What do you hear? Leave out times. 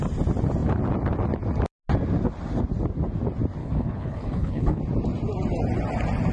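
Wind rumbling on the microphone over vehicle engine noise at a roadside, with voices in the background.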